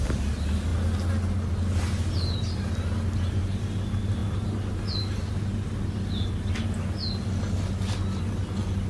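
A steady low buzzing hum, with short high descending chirps every second or two.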